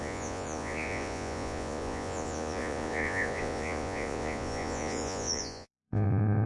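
Birds chirping over a steady hiss of outdoor ambience: scattered short chirps, a run of them in the middle and a quick burst of high twitters near the end. The ambience cuts off just before the end, and a sustained electric piano chord begins.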